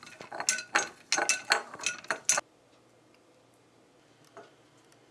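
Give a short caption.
A small glass dropper bottle knocking and clinking around inside a glass mixing bowl.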